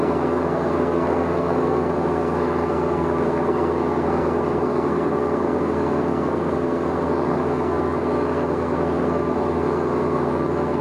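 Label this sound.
paramotor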